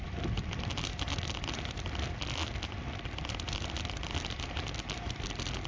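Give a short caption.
Wind rushing and buffeting over a bike-mounted action camera's microphone while riding, with a crackling rattle from the road and bike.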